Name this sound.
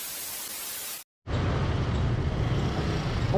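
static hiss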